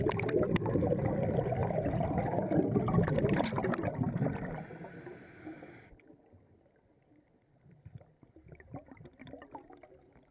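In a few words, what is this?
scuba bubbles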